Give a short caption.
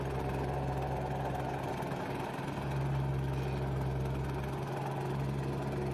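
A vibratory plate compactor's small engine running steadily as the vibrating plate compacts a layer of backfill soil.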